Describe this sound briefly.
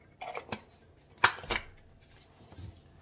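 A few short, sharp clicks and taps from a measuring spoon, spice container and zip-top plastic bag being handled while spices are spooned into the bag.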